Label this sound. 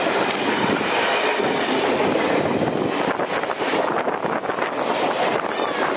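steam train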